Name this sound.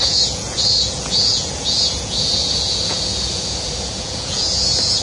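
cicada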